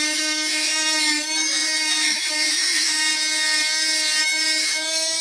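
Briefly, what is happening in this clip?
Oscillating multi-tool running with a steady buzzing whine as its blade cuts into a plaster-and-burlap field jacket.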